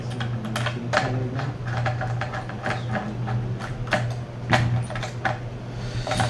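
Hands handling a RED Epic-MX camera body: irregular light clicks and taps of its parts, over a steady low hum.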